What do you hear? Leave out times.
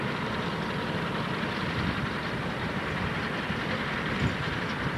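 Single-engine floatplane's piston engine running at low power as the plane taxis on the water, a steady rumble with uneven low buffeting.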